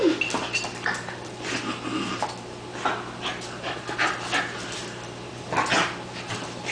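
Scottish terrier whimpering in short high whines, mixed with quick clicks and scuffs, with a louder burst about six seconds in.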